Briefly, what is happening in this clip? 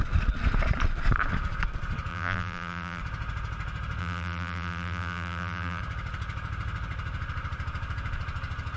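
Outrigger motorboat's engine running steadily under way.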